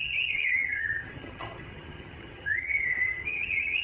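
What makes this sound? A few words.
parrot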